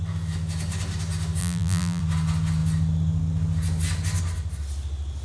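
A machine running with a steady low hum that comes on at the start and drops to a lower pitch about four seconds in. Under it is the light swish of a paintbrush working stain into a wooden cabinet.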